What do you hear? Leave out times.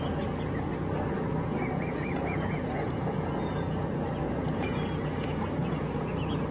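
Waterbirds calling faintly now and then over a steady low hum and constant background hiss.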